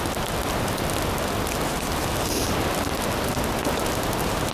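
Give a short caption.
Paper flour bag and a small paper packet being handled by hand.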